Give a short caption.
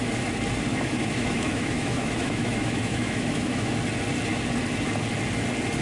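Pots at a rolling boil on the stove, a steady bubbling hiss of brown sugar syrup and of tapioca pearls cooking in water.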